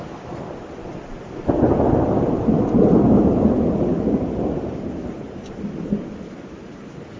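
Rolling thunder over a rain-like hiss. It starts faint, swells suddenly about one and a half seconds in into a heavy low rumble, then slowly dies away.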